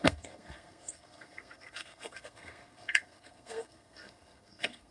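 Paper towel rubbing and crinkling against the metal carburetor mounting flange of a snowblower engine, a series of short scratchy wipes. A sharp tap about a quarter second in is the loudest sound.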